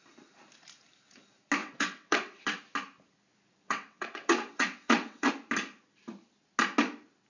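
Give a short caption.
Children playing a rough rhythm on toy instruments.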